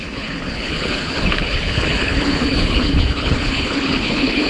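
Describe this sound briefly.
Mountain bike riding downhill on a dirt trail.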